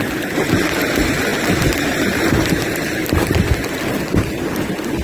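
Sleet and rain pattering steadily, with a couple of faint knocks in the middle.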